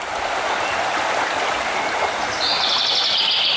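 Soft water ambience, an even rushing hiss that fades in at the start. A high, rapid trill joins it about two and a half seconds in.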